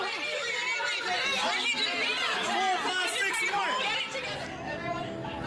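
Overlapping chatter of several people talking at once, with a low steady rumble coming in near the end.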